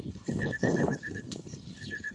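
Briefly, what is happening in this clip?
Rustling and scraping of a hand digging through dry grain feed in a plastic tub, in irregular bursts. Short, high chirping trills recur several times over it.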